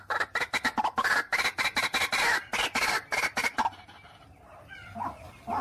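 White-breasted waterhen (ruak-ruak) calling in a rapid, harsh, repeated series, about five calls a second. The calls drop away after about four seconds to a few faint notes, then start building again near the end.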